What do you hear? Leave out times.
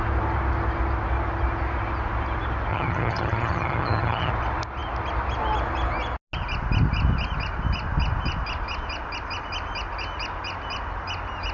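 Outdoor ambience: a steady rushing noise with a low rumble, and scattered faint bird calls.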